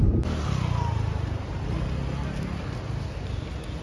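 Car engine and road traffic: a low rumble heard inside the car cabin, then, after an abrupt change about half a second in, a fainter engine rumble that fades out over the next couple of seconds under steady outdoor traffic noise.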